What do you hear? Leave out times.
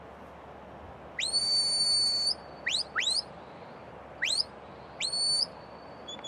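A handler's whistle commands to a herding border collie.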